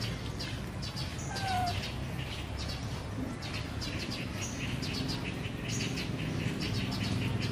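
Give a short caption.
Birds chirping in quick repeated trills, over a steady low hum.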